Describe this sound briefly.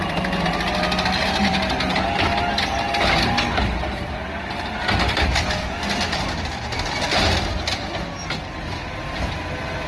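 Amrep automated side-loader garbage truck working a curbside cart: the diesel engine runs and rises in pitch with the hydraulic whine of the arm as it grabs, lifts and dumps the cart, with several sharp knocks and bangs of the cart and arm against the hopper.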